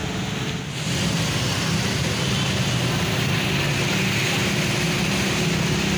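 Motorcycles and auto-rickshaws running through floodwater: a steady hum of small engines under the hiss of tyres swishing through water, growing louder about a second in.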